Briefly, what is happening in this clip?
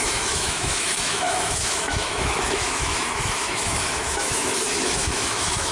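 A wooden spatula stirring chicken pieces in a clay handi, scraping against the pot, over a steady frying sizzle as the chicken browns on low heat.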